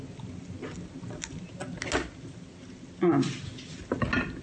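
A person eating: scattered wet mouth clicks and smacks from chewing, then a short clatter and a few knocks of food and dishes being handled in the second half.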